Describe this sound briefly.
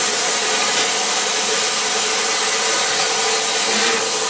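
Steam locomotive 35018 British India Line, a rebuilt Bulleid Merchant Navy class Pacific, hissing steadily with steam.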